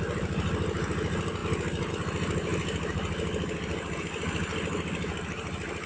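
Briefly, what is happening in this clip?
Fishing boat's engine running steadily at an even pace, heard from on board, with a fast regular low beat.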